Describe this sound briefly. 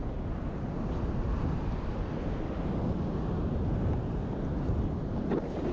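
Strong wind buffeting the microphone over the steady rush of breaking surf and spray as a kiteboard rides through rough whitewater.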